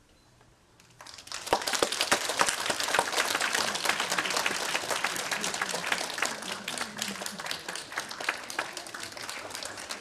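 Audience applause breaking out about a second in after a short quiet stretch, loud at first and slowly tapering off.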